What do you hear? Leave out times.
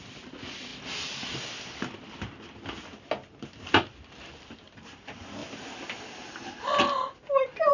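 Scissors snipping packing tape on a large cardboard shipping box, with sharp clicks and knocks.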